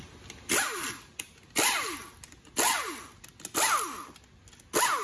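Air impact wrench spinning out the front pump bolts of a GM 4L60E automatic transmission in short bursts, five of them about a second apart, each ending in a falling whine.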